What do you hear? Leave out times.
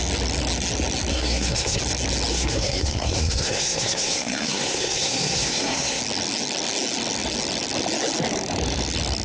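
Water pouring and trickling steadily.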